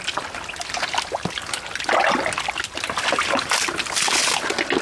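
Hands splashing and squelching through shallow muddy water and mud while groping for fish, in irregular bursts of sloshing and dribbling, louder about two seconds in and again from past the middle to near the end.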